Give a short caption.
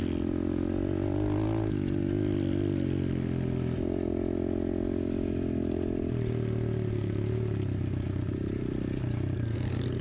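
Apollo RFZ 125cc pit bike's single-cylinder four-stroke engine running under way, its pitch rising and falling over and over as the rider works the throttle and shifts gears.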